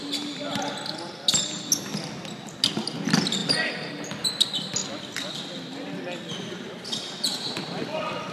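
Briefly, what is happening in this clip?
Pickup basketball game on a hardwood gym floor: a basketball bouncing with sharp knocks, players' sneakers on the court, and players' voices calling out, all echoing in the large hall.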